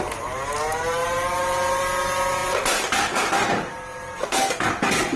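A toy gun's small electric motor whirring: the pitch dips briefly, then rises to a steady whine. About two and a half seconds in comes a run of rapid clacks, and a second run follows a second or so later.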